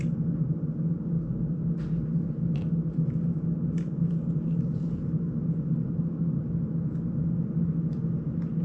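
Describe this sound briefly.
Scattered small clicks and ticks of a GEPRC CineLog 35 FPV drone's frame and parts being handled during disassembly, with a quick run of about a dozen clicks late on, over a steady low hum.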